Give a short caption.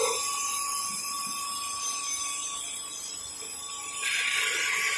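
A paper pulp egg tray forming machine running, with a steady high-pitched whine throughout.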